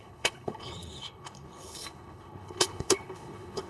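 Kick scooter rolling on rough concrete, with a handful of sharp clicks and knocks from the wheels and deck, two of them close together near the end.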